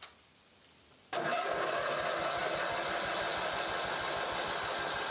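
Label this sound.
engine starter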